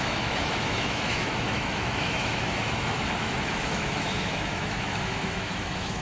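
Large mining haul truck being loaded by an electric rope shovel: rock pours from the shovel's dipper into the truck's steel bed over a loud, steady machinery rumble.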